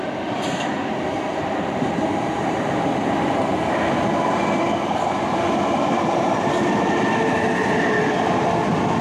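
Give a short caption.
A train running past on the rails.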